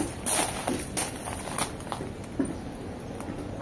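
A few soft, irregular footsteps and scuffs with handling noise from a phone carried close to a wooden wall.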